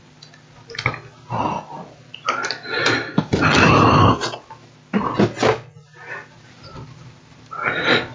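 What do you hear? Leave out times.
Handling noise on a workbench: a bare laptop motherboard and a white card box being moved about by hand.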